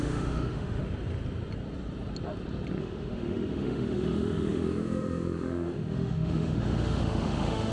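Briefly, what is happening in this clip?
Roadside traffic: motorcycles and other light vehicles passing one after another, each engine swelling and fading as it goes by, over a steady low road rumble.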